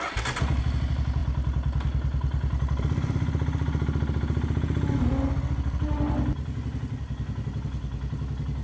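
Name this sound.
motorcycle engine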